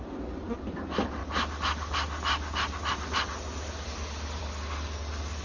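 Bee smoker's bellows squeezed in a quick series of about eight puffs, roughly three a second, sending smoke into an exposed honey bee colony to drive the bees off the combs. Under it is a steady low hum, with the colony buzzing.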